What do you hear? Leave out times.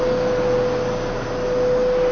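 Rug Doctor TruDeep carpet cleaner running, its suction motor giving a loud, steady whine over a rushing noise.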